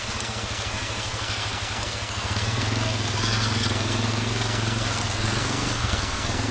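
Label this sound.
ATV engine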